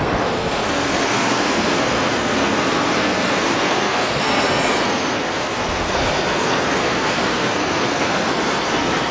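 Tropical cyclone wind and rain blowing hard and steadily, a dense unbroken rush of noise with wind buffeting the microphone.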